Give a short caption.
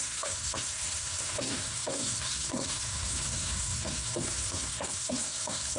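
Garlic and sliced hot dog sizzling in hot oil in a pan, with a steady hiss. A spatula stirs the food, scraping and tapping against the pan in many short knocks.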